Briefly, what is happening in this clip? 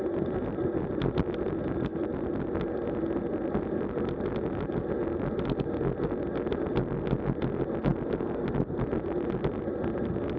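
Steady rushing and rumbling of wind and road noise from a moving road bicycle.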